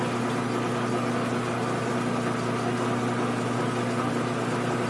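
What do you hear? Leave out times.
Grizzly G9972Z bench lathe running at a steady speed, a constant motor and gear hum with a few fixed tones, as it turns a tapered point on brass hex stock.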